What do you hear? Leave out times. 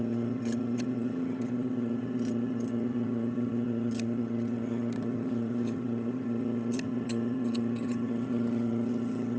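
Scissors snipping through sweatshirt knit in short, irregular cuts, trimming back one layer of seam allowance.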